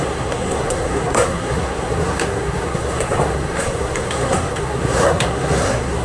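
A spatula stirring thick, sticky halva in a stainless steel pan, with scattered light clicks and taps of the spatula against the pan. The sharpest click comes about one and a half seconds in.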